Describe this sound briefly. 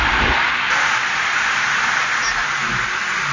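Car road noise heard from inside the cabin while driving at speed through a road tunnel: a steady hiss of tyres and engine over a low rumble.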